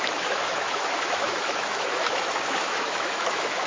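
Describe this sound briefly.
Small rocky mountain stream running steadily over a riffle between boulders into a clear pool: an even, constant wash of flowing water.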